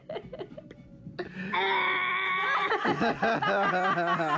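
A child giggling at first, then about two seconds in one long, high, held 'aaah' that turns wavery in pitch over its last couple of seconds.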